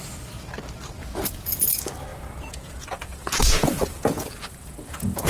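Light clinks and rustles, with one sharp, heavy thump about three and a half seconds in and a few more knocks near the end.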